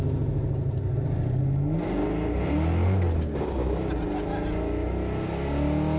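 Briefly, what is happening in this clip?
Ford Mustang 5.0 V8, tuned to about 400 hp, heard from inside the cabin accelerating hard.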